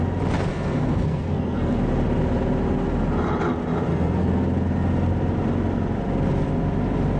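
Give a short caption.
Isuzu 2PG-LV290N3 city bus under way: the diesel engine note rises and falls several times as the bus accelerates and eases off, over steady road noise.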